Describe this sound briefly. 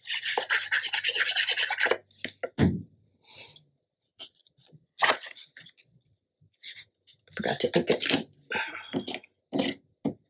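Paper and cardstock being handled and rubbed by hand during gluing: scattered rustles, taps and clicks.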